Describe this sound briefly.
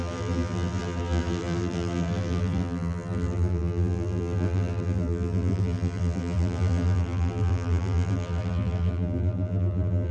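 Snowmobile engine running under way.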